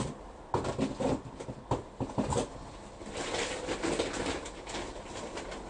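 Small plastic plant pots clicking and knocking together as they are handled, a quick run of sharp knocks over the first couple of seconds, followed by a softer rustle as potting compost is scooped from a tub.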